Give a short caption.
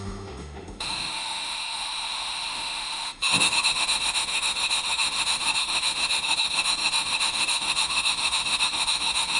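Stuart Models 10H single-cylinder mill engine running, fed through a hose: a steady hiss from the exhaust with a few whistling pitches and a fast, even pulse.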